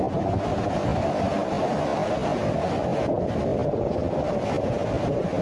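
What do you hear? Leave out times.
Fast-flowing floodwater rushing down a street and churning around parked cars: a steady, loud rush of water.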